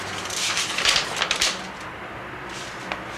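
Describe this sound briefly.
A sheet of paper rustling as it is unfolded and handled, in three short spells.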